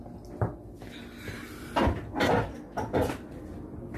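A few sharp knocks and clatters: a single one just over half a second in, then a cluster from about two to three and a half seconds in, the loudest about two and a half seconds in.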